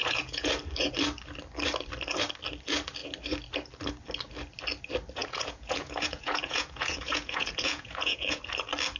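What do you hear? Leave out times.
Close-miked chewing of raw salmon sashimi coated in a creamy white sauce: a steady stream of irregular wet, sticky mouth clicks and smacks.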